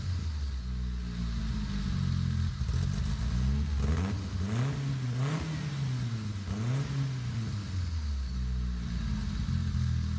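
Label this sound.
car engine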